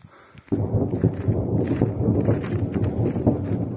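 Footsteps and rubbing, knocking handling noise close to a phone's microphone, starting about a second in: a muffled rumble broken by a few sharp knocks.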